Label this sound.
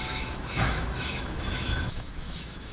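wood rubbing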